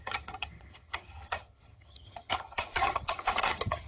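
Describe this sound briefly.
Lift call button on a loose stainless-steel faceplate pressed over and over.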